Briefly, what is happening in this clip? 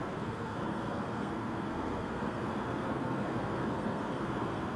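Steady road noise of a car driving at a constant speed, heard from inside the cabin: a continuous rumble and hiss of tyres and engine with no changes.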